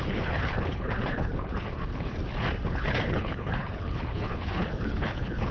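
Wind buffeting the microphone of a GoPro Hero 7 on a moving bicycle: a loud, steady rushing.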